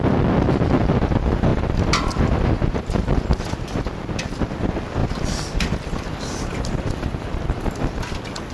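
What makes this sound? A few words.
wind, fish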